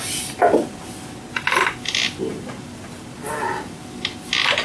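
Dry-erase marker squeaking and tapping on a whiteboard while lines are drawn, in short scattered strokes.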